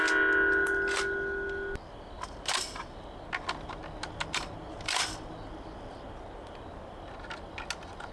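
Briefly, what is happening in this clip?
Airsoft gun shots and action clacks, with a metal target ringing after hits.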